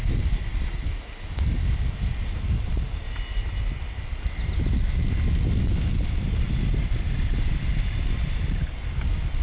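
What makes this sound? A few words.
wind noise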